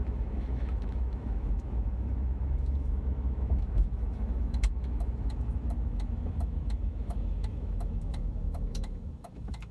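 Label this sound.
car interior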